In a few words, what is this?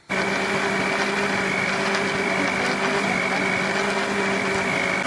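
blender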